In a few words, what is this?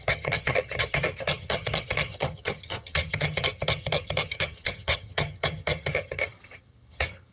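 dog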